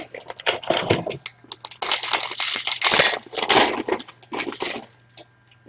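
Plastic trading card pack wrapper being torn open and crinkled by hand: a run of irregular rustling bursts, busiest in the middle, with one sharp crackle about two and a half seconds in.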